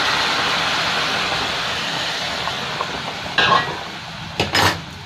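Hot water hitting fried spice paste and potatoes in a hot kadai, sizzling and bubbling, then dying down over a few seconds. Near the end a steel spatula knocks and scrapes against the pan three times.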